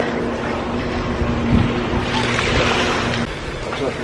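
A steady low motor hum over wind and water noise, with a brief low thump near the middle; the hum stops short about three and a half seconds in.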